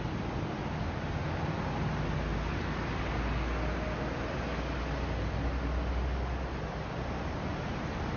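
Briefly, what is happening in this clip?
Road traffic noise: a steady wash of passing vehicles.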